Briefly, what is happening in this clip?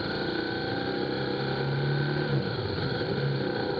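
Steady rush of wind and road noise on an action camera's microphone while riding along a street.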